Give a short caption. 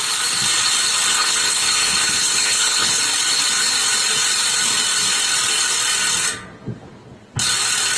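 Atomlab Pimplite rear hub freehub on a Spank Stiffy 40Al wheel, its pawls clicking in a loud, fast, even ratchet buzz as the spun wheel coasts.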